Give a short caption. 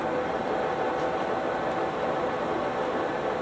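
Summit gap bed engine lathe running under power, its headstock gears whining steadily with the spinning chuck.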